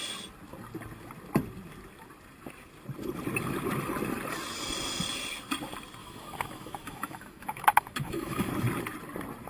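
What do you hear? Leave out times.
Scuba regulator breathing underwater.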